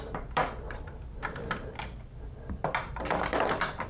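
Light metal clicks and knocks, scattered and irregular, with a quick run of them near the end: a BMW R100RS rear brake master cylinder bracket and foot brake pedal assembly being slid into place against the motorcycle frame by hand.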